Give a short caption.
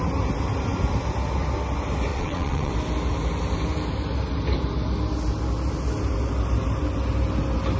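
A machine running steadily: a constant low rumble with a faint steady whine over it.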